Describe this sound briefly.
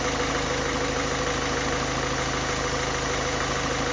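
Peugeot/Citroën 1.6 HDi diesel engine idling steadily while it runs on injector-cleaning fluid fed from a bottle plumbed into its fuel lines.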